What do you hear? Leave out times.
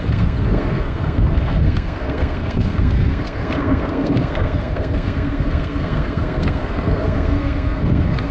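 Wind buffeting the microphone while a mountain bike rolls along a dirt trail: a gusting rumble from the knobby tyres and air, broken by a few sharp clicks and rattles.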